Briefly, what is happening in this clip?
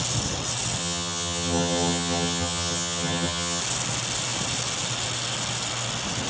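Oxy-acetylene welding torch with a neutral flame hissing steadily while it heats thin steel to a molten puddle.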